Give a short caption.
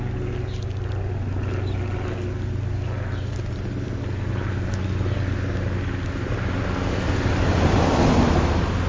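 A steady low hum, with a car passing on the street.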